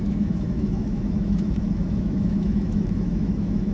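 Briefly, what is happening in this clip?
Steady low cabin rumble inside a Boeing 757-200 taxiing, with a constant hum: the engines at taxi power and the aircraft rolling along the taxiway.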